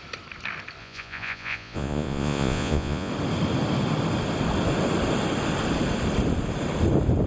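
Rough sea surf breaking and washing over a rocky shoreline, with wind on the microphone. It comes in loud about one and a half seconds in, after a quieter stretch of short clicks.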